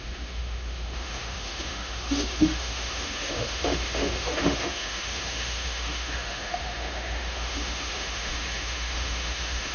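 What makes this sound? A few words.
water tap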